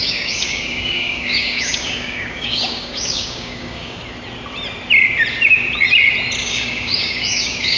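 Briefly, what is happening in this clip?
Birds singing.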